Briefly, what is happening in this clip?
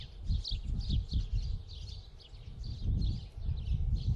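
Small birds chirping in quick, repeated short notes, with an uneven low rumble coming and going underneath.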